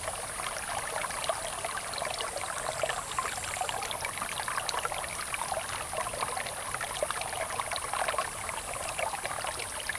種瓜坑溪, 成功里 - Bird and stream sounds
Small streams, In the middle of a small stream, Bird sounds
Zoom H2n Spatial audio